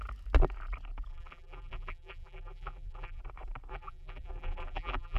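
Rapid, irregular clicks and knocks of fishing tackle and boat handling as a conventional reel is cranked, with one loud knock under half a second in, over a low rumble of wind on the microphone.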